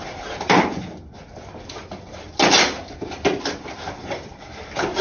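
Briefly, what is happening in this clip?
Cardboard box of a joist repair kit being handled and unpacked on a table: a series of knocks, rustles and clatter.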